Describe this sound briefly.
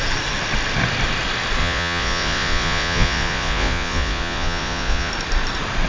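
Steady rumbling noise with a few soft low bumps, typical of handling noise on a body-worn camera.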